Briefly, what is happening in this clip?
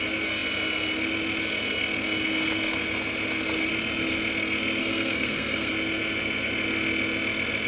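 Radio-controlled scale Hitachi Zaxis 870 LCH hydraulic excavator running as it digs, its pump and motors giving a steady whine whose pitch shifts briefly a few times.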